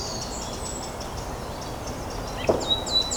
Weeley, Essex, UK - Nightingale with Clay Pigeon Shoot
Recorded with Olympus LS-10